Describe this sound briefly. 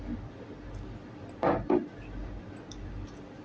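Close-up eating sounds of crispy bacon eaten by hand: many short crunching and chewing clicks.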